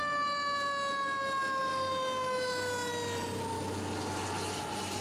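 Fire engine siren sounding one long tone, rich in overtones, that falls slowly in pitch, with the fire engine's low engine rumble underneath. It cuts in abruptly.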